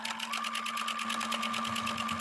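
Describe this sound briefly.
Home electric sewing machine stitching in a fast, even run.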